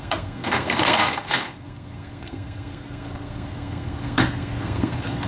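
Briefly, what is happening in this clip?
Small metal hand tools and a metal camera body handled on a rubber work mat.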